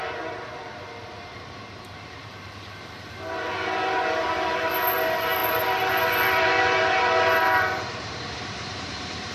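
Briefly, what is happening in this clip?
Union Pacific GE C44ACM locomotive's air horn sounding the grade-crossing signal as the train approaches: two long blasts, a short one.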